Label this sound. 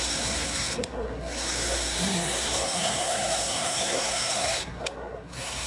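cordless drill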